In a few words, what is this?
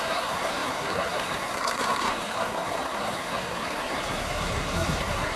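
tractor engine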